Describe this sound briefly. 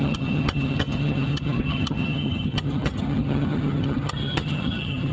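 Steady rumble of street traffic, with about seven sharp metallic clicks scattered through as a small tool scrapes and taps at the contact points inside a Minda trumpet horn's housing.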